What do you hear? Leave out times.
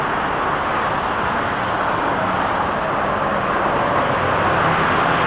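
Steady road traffic noise with an articulated electric tram passing close by. The sound grows louder a little way in as the tram nears.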